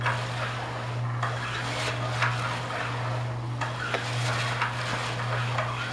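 Battery-powered cat toy whose motor spins a wand under a nylon cover: a steady low hum, with irregular scratchy rustles and clicks as the wand drags beneath the fabric.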